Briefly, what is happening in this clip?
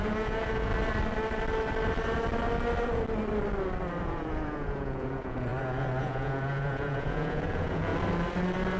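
Racing kart engines heard from inside the driver's helmet under full racing load.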